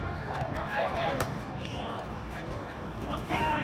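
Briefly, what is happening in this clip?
Players and onlookers shouting short calls over each other through a volleyball rally, with a few sharp slaps of hands striking the ball.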